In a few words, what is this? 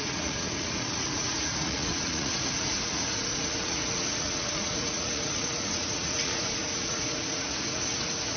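shredder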